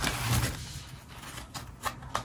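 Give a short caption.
Paper banknotes rustling softly as they are handled, counted and slid into an envelope in a cash binder, in a few scattered brief rustles.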